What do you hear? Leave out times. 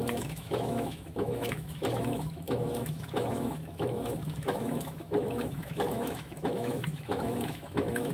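Consul 16 kg top-load washing machine agitating a load of jeans in soapy water.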